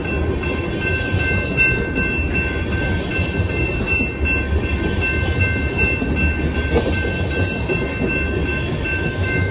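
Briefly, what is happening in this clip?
Tank cars of an ethanol unit train rolling steadily past at close range, their wheels rumbling on the rails, with a faint steady high whine running alongside.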